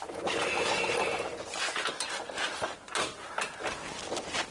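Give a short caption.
Metal hand tools clinking and scraping on the front hub assembly, with scattered sharp clicks and two longer stretches of ratcheting or scraping, as the unit bearing's four mounting nuts are tightened.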